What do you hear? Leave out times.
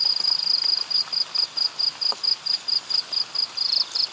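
Crickets chirping: a steady, rapid, high-pitched pulsing trill that breaks off briefly a couple of times.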